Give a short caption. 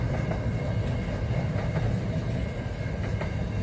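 Pacific National freight train passing close by: a steady, loud rumble and clatter of wagon wheels on the rails, with a faint high ringing above it.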